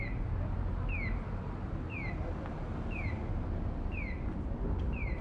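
A bird repeating a short falling chirp about once a second, very evenly, over a steady low rumble.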